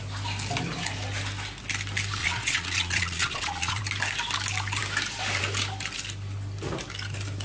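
Hand whisk beating a runny mixture of eggs, sugar, milk, oil and yogurt in a glass bowl: rapid sloshing and splashing with quick clicks of the whisk. A low hum that swells and dips about once a second runs underneath.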